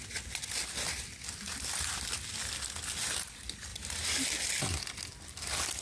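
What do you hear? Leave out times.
Dry fallen leaves crackling and crinkling as hands rummage through the leaf litter to pick a cluster of wild mushrooms, in irregular rustles and snaps.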